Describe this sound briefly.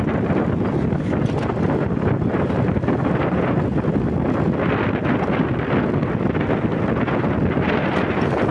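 Steady, loud wind noise buffeting the microphone of a camera on a moving motor scooter, with the rush of riding at road speed.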